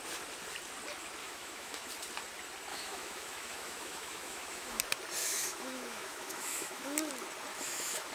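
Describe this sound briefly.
Shallow river running over rocks, a steady rush of water.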